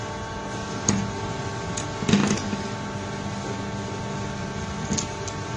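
Vertical silicone rubber injection moulding machine running with a steady hum, broken by three short mechanical knocks, the loudest about two seconds in.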